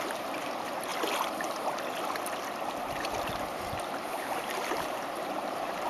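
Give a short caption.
Colorado River water running and lapping in the shallows, a steady rushing.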